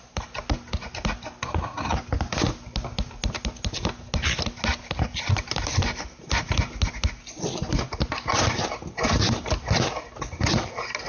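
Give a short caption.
Handling noise close to a microphone: a few sharp clicks.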